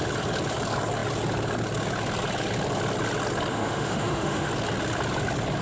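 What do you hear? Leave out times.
Class 37 diesel locomotive D6948's English Electric V12 engine running under power at the head of the train, heard from an open carriage window with rushing air and wheel noise. A steady high whistle sits over the engine sound.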